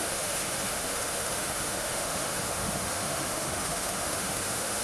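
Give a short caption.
Medical helicopter running on the ground with its main rotor turning: a steady turbine whine and hiss over a low hum, even throughout.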